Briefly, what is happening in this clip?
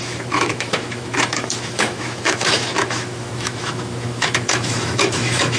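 Scissors snipping through a vinyl decal's paper backing.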